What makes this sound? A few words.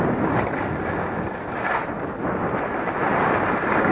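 wind and snow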